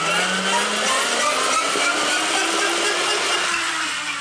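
Evel Knievel stunt cycle toy whirring as its red crank launcher spins up the flywheel. The whir rises in pitch steadily for about three seconds, then eases off and fades as the cycle runs free across the carpet.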